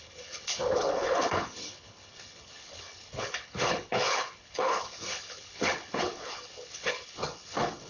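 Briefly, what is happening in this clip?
A spoon scraping and stirring onions, garlic and ground spices around a soup pot in irregular strokes, with a light sizzle under it as the spices toast.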